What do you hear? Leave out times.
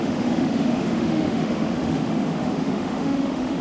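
Steady low hum and rumble of an underground subway station platform.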